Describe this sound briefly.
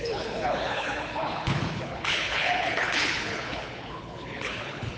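A basketball being dribbled and bouncing on a gym court during a game, with repeated sharp bounces, amid the voices of players and spectators.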